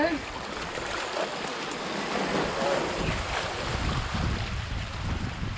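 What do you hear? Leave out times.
Wind buffeting the camera microphone in a steady low rumble, over sea water washing among shoreline rocks.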